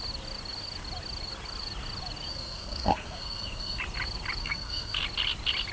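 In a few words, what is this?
frog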